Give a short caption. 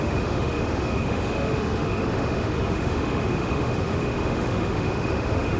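Steady low rumbling room noise with a thin constant high whine, like a fan or appliance running, and a few faint high chirps here and there.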